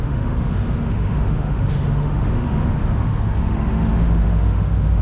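Street traffic with vehicle engines running past, and a brief hiss about two seconds in. Near the end a deep engine rumble grows louder as a heavy vehicle draws close.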